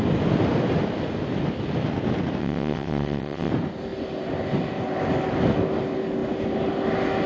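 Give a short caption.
Deutz-Fahr 9340 TTV tractor's 7.8-litre six-cylinder turbodiesel running under load while pulling a high-speed disc through the soil, growing louder as it comes closer.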